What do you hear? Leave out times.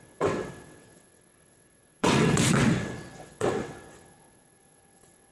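A volleyball being struck overhand by hand and smacking off a wall and the paved ground, with echoes.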